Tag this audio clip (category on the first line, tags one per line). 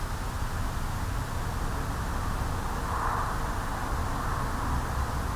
Soundscapes > Nature
soundscape
meadow
raspberry-pi
phenological-recording
field-recording
natural-soundscape
nature
alice-holt-forest